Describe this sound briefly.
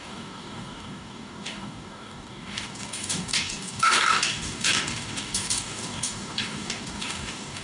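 Indian ringneck parakeets calling.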